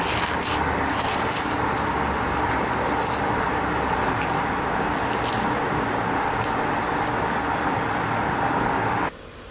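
Hand squishing and kneading raw minced beef in a stainless steel bowl, faint wet clicks over a steady background hiss that cuts off abruptly near the end.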